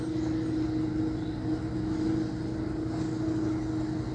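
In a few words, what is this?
motor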